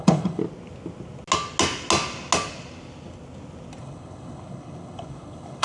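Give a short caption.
Workshop tool sounds. First come three short loud bursts of a power tool.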